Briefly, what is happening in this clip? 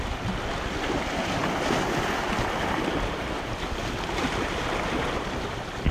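Small waves washing and splashing over the rocks of a breakwall at the waterline, with wind rumbling on the microphone.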